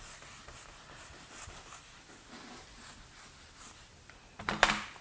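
Felt whiteboard eraser wiping across a whiteboard in a series of faint strokes, with one brief louder noise about four and a half seconds in.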